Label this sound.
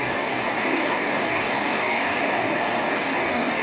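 jet airliner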